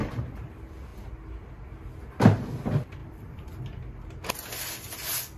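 Fruit set down into a plastic colander basket on a kitchen counter. A loud, dull thump comes about two and a half seconds in and a softer one just after. A brief rustling hiss follows about four and a half seconds in.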